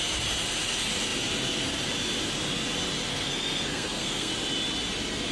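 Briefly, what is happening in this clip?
CNC foam-cutting machine running.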